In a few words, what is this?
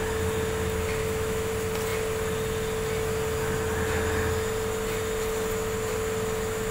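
hum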